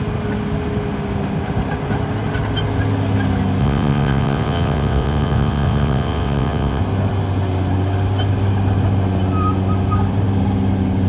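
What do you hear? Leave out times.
CAT D6R crawler bulldozer's diesel engine running under load as the machine pushes earth.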